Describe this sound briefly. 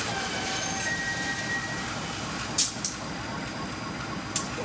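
Diesel-electric locomotive running light at shunting speed, its engine rumbling steadily as it approaches. Now and then its wheels click sharply over rail joints.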